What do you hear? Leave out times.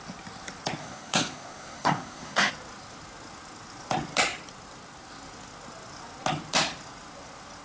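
Computer keyboard keys and mouse buttons clicking: about a dozen sharp, separate clicks at irregular intervals, some in quick pairs, as figures are typed and cells are selected.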